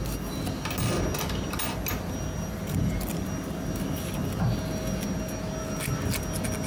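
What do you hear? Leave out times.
Small metal contact clip and plastic housing of a car brake pedal switch being worked by hand, giving several runs of rapid little clicks and scrapes.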